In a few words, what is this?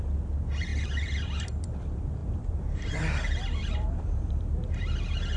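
fishing reel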